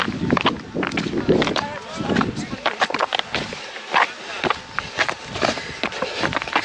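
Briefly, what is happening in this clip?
Trail-running shoes striking and scuffing on rocky limestone ground in quick, irregular footsteps.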